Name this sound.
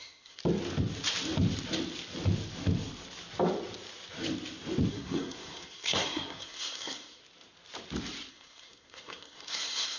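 carpet tile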